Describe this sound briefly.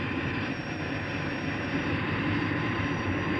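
Westland Wessex helicopter's gas-turbine engine starting.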